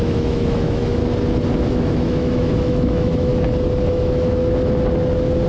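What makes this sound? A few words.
outboard motor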